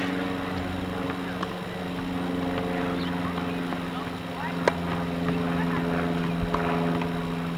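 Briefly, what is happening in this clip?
Tennis balls struck by rackets during a baseline rally: sharp single pops.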